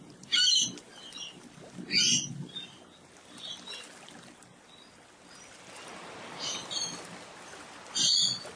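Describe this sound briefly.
Wild birds calling at dawn.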